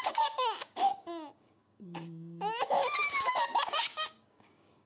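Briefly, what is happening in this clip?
A baby laughing in three bursts of high-pitched laughs that swoop up and down in pitch. Each burst comes after a short low hum.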